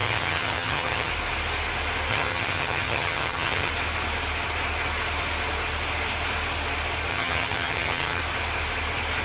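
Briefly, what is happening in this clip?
1965 Cadillac Eldorado's 429 V8 idling with a steady low hum while the power convertible top folds down and rises again.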